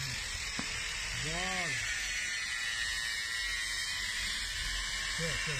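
A steady, high hissing whir at an even level, with a brief voice about one and a half seconds in and again near the end.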